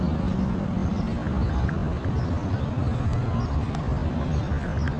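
Steady outdoor ambience with a low rumble and a few faint, short high chirps scattered through it.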